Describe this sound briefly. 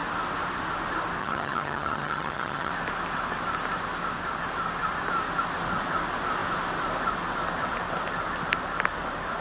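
Hurricane wind and driving rain rushing steadily.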